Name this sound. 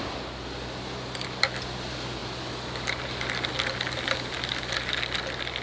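ice in glass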